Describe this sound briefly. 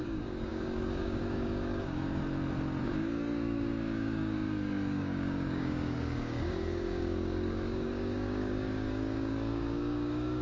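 Motorcycle engine running under way in traffic, its pitch climbing and falling with the throttle and dropping sharply several times at gear changes.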